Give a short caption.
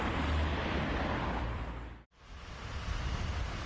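Steady road-traffic rumble and hiss.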